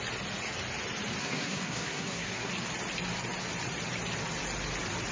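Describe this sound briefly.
Heavy rain pouring down in a steady, loud hiss, with a low steady hum underneath.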